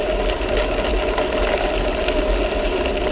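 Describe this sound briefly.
Bicycle riding along a gravel path, heard from a camera mounted on the bike: steady rolling rumble of the tyres with a constant mid-pitched hum.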